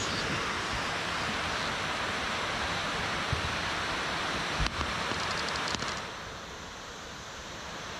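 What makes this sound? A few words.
dam spillway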